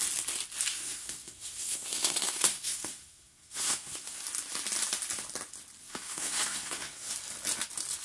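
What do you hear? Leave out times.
Bubble wrap and plastic packaging crinkling and rustling as it is unwrapped by hand, in irregular handfuls.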